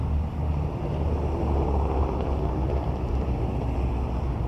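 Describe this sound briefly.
Steady low engine hum of heavy construction machinery running, with wind rumbling on the microphone.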